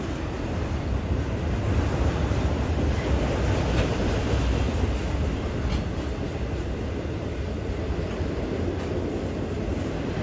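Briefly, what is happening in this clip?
Double-stack intermodal freight train's loaded well cars rolling past: a steady noise of steel wheels on rail, strongest in the low end, with a few sharp clacks.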